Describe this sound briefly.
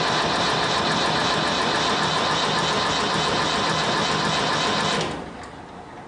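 International crawler tractor's diesel engine, standing unused for six years, turning over hard with a fast, even beat and blowing white smoke.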